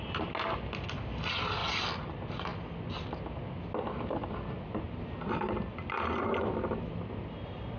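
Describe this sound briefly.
A waffle maker's circuit board and small tools being handled on a workbench: scattered clicks, light knocks and short scrapes.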